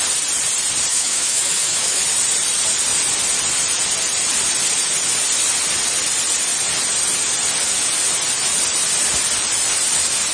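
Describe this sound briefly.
CNC plasma cutter's torch cutting steel plate: a steady, high-pitched hiss of the plasma arc and its air jet, with no change in level.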